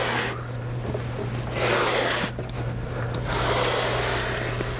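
The blade head of a straight-edge rail cutter, pushed by hand along its rail and slicing through foam core board. It comes as several long, noisy pushes that swell and fade, over a steady low hum.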